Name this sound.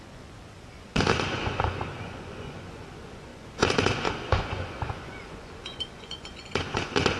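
fireworks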